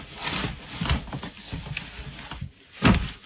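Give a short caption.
Handling noise: irregular rustling and a few dull knocks as items are moved about in a plastic storage box.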